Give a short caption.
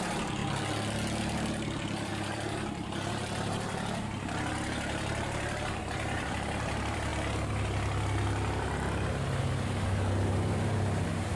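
Boat diesel engines running steadily as sand barges push through close by, over water churning and rushing in their wash.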